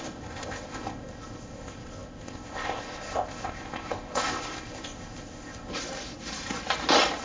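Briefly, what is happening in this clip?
Handling noise from a padded nylon rifle bag being opened out and moved: irregular rustling of the fabric with scattered light clacks.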